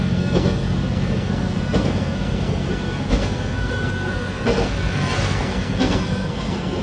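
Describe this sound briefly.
KiHa 120 diesel railcar running along the line, its engine drone and wheel clicks over the rail joints heard throughout.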